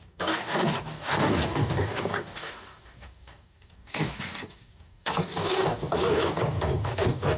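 A metal poker scraping and raking burning coals out of a wood-fired cook stove's firebox and into a metal ash bucket, in two long bouts of grating, with a short scrape between them.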